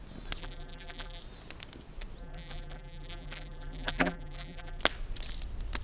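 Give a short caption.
Wood campfire crackling and popping over a steady rush of flame.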